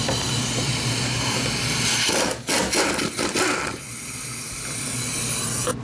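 Impact wrench hammering in several short bursts, from about two to three and a half seconds in, loosening a stubborn 10 mm bolt on the car's A/C line. A steady hiss runs under it before the bursts.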